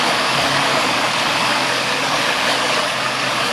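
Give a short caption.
Off-road 4x4s working through deep mud. First a Toyota Hilux pickup's engine runs under load as it crawls through a water-filled rut, with mud and water churning under the tyres.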